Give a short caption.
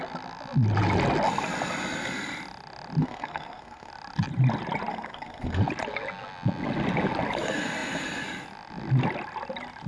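Underwater breathing through a scuba regulator.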